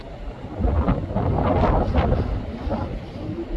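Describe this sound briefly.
Strong wind buffeting the microphone.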